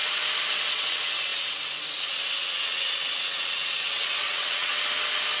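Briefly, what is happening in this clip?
Angle grinder with a thin cutting disc running steadily and cutting slots into a steel hinge barrel, a hiss of disc on metal over the motor's whine, whose pitch wavers slightly under load.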